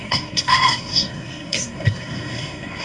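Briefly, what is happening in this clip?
Metal fork clicking and scraping against a plastic bowl as instant noodles are scooped up.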